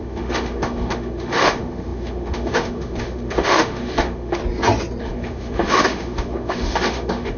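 Soft, irregular rustles and clicks of a person eating a slice of microwaved pizza, chewing and handling the food, about one every second or two over a steady low hum.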